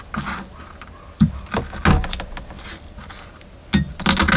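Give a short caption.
Garlic cloves peeled by hand on a wooden cutting board: dry papery skins rustling.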